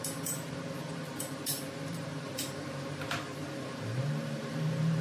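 A handful of sharp metallic clinks from hand tools and loose metal parts being handled during motorcycle work, over a steady low hum; a second hum glides up and comes in about four seconds in.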